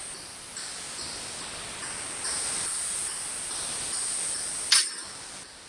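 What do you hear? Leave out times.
Helium gene gun (biolistic particle delivery system) under pressure: a faint steady hiss.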